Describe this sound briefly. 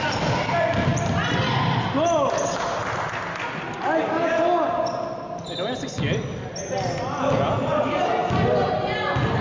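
Basketball game on a hardwood gym floor: the ball bouncing and players moving, with players' shouts and calls throughout, in a large gymnasium hall.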